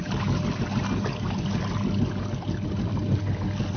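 Semi-automatic twin-tub washing machine's wash tub running, its pulsator churning soapy water, with a 'tak tak tak' ticking from the drive belt: the belt has been temporarily joined and the joint is uneven.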